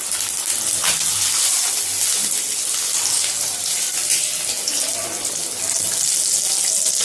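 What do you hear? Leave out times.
A semolina-coated fish piece shallow-frying in hot oil in a kadai.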